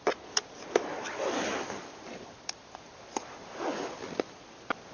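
Wood fire crackling in a small steel mini brazier: scattered sharp pops at irregular intervals over a soft, uneven rustle.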